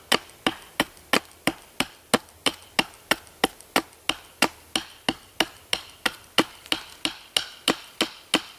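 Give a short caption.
Large knife chopping into a peeled fir stick braced on a stump.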